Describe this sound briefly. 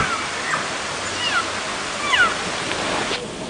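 Cow elk mews.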